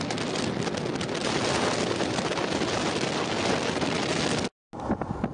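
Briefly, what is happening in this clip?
Wind rushing over the microphone with road noise from a vehicle driving along a highway.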